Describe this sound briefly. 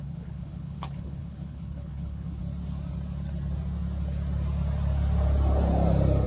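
A motor vehicle's engine passing by.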